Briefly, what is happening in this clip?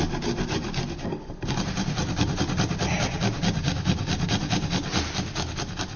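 Garlic cloves grated by hand on a stainless steel grater: a fast, continuous rasping of short scraping strokes.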